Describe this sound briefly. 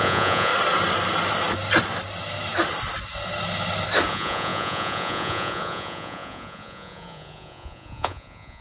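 Plastic housing parts of an Electrolux JetMaxx canister vacuum cleaner click and knock as they are fitted together.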